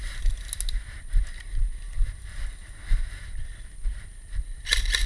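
Irregular low rumble of wind and movement on a head-mounted action camera as the wearer walks, with two sharp clicks near the end.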